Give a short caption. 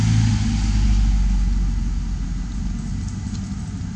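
Cars driving past on a paved road.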